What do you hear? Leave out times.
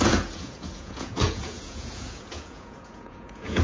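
Box cutter slicing through packing tape along the seam of a cardboard box, heard as about four short scraping, tearing strokes with quiet between them.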